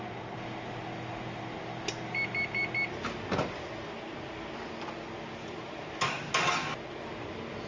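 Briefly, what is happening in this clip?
Kitchen appliance sounds.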